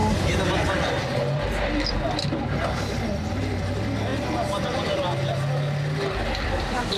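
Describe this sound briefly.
Truck engine running while driving, heard from inside the cab: a steady low engine note with a couple of brief shifts in pitch.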